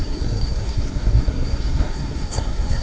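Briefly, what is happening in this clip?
Crickets singing at night, one steady high trill held throughout.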